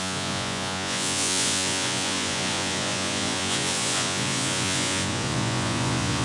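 Battered banana fritters sizzling in a deep tray of hot oil: a steady, rain-like hiss that turns brighter about a second in. A low hum joins in for the last couple of seconds.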